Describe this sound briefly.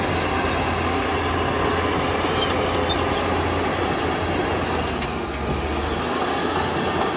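Bulldozers working, their diesel engines running under load with the clatter of steel tracks, steady and loud.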